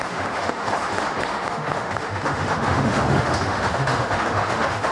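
A room full of people applauding steadily, many hands clapping at once.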